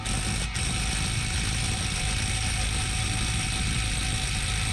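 Impact wrench hammering continuously on a staked front axle nut, breaking it loose and backing it out. The sound is loud and steady, with a thin whine over a heavy rattle.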